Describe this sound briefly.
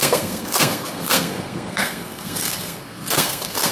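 Kitchen knife chopping mallow (khoubiza) leaves on a wooden cutting board: quick runs of sharp knocks, a few strokes at a time, with short pauses between runs.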